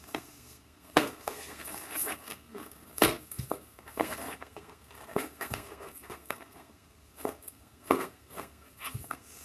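A cat's paw knocking and scraping against a cardboard box as it reaches through a hole to bat at a dangled string. The knocks are sharp and irregular, the loudest about one, three and eight seconds in, with rustling scrapes between them.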